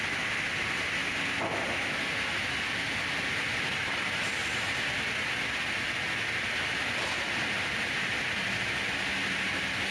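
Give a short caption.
Sawmill machinery with a belt cross conveyor running: a steady, loud hissing whir over a low hum. A few short knocks of wood are heard along the way.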